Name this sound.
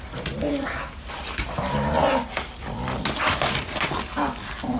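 dog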